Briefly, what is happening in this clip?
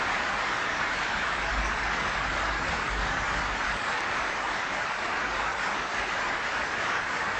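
Dense, steady applause from a large assembly, many hands clapping at once.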